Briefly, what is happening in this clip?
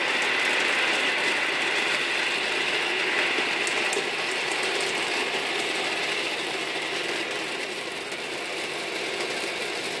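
Nearly 3000 small steel ball bearings, 8 mm across, rolling and clattering against each other on a shaken, tilted board: a continuous dense rattle of countless tiny clicks that swells and eases.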